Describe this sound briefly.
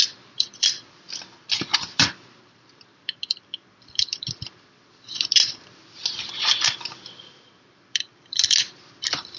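Small plastic LEGO pieces clicking and rattling against each other as tiles are handled and fitted onto the build: scattered sharp clicks, several of them crisp single snaps, with short bursts of rustling and quiet gaps between.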